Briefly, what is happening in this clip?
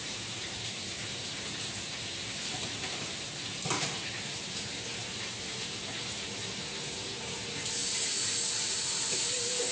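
Food frying in a pan on an electric coil burner, with a steady sizzle.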